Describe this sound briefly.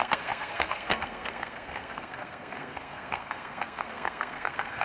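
LEGO train rolling along plastic track, heard from a camera riding on the train.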